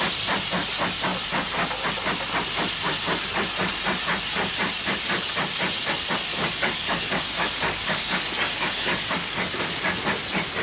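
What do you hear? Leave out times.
A 7F goods steam locomotive pulls away with its train.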